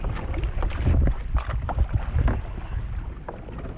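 Wind buffeting the microphone in gusts, with water splashing and slapping around a sit-on-top kayak hull as a hooked tope is brought alongside. The gusts are loudest about a second in.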